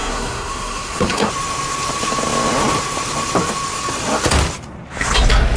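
Car doors of a stopped taxi sedan clicking open, then two doors shut with heavy thumps about four and five seconds in, the second the louder, over a low rumble and a steady thin high tone that stops just before the first thump.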